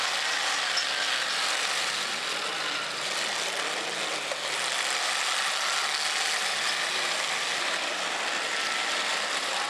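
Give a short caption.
Several demolition derby cars' engines running and revving at once in a dense, steady din, with a couple of brief sharp knocks from cars ramming each other.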